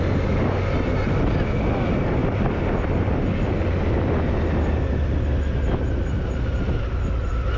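Honda X4 motorcycle's 1284 cc inline-four engine running steadily while riding at street speed, with a dense, even rush of engine and road noise.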